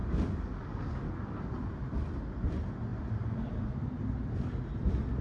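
Hong Kong double-decker tram running along its rails, a steady low rumble heard from the upper deck, with a few sharp clicks scattered through it.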